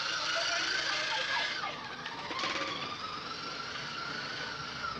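Electric motor and gearbox of a battery-powered ride-on toy Jeep whining as it drives, a steady high whine that wavers a little in pitch.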